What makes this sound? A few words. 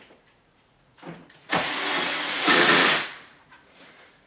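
cordless drill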